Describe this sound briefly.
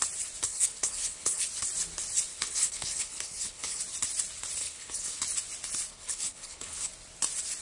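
Star Wars CCG trading cards being leafed through one at a time by hands in disposable plastic gloves.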